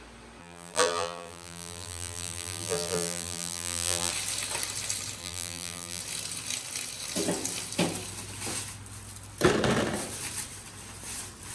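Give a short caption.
Water running and splashing in a stainless steel kitchen sink as cooked spaghetti is drained and rinsed.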